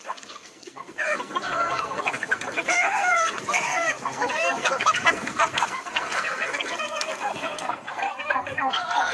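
A flock of desi (country) chickens clucking and calling over one another. The calls start about a second in and keep up densely from there.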